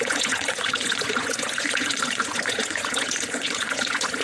River Flow Loop
ambient, babbling, bubbling, flowing, meditative, relaxation, relaxing, river, splash, stream, trickle, trickling